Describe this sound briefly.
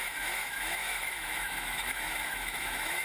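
Dirt late model race car's V8 engine at racing speed, heard from inside the cockpit.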